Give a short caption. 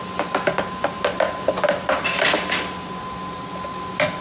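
Spoon clicking and tapping against a clear plastic blender jar while stirring thick salsa.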